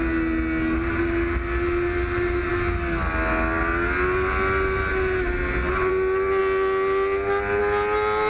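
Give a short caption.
Sport motorcycle engine on a track lap, heard from an onboard camera.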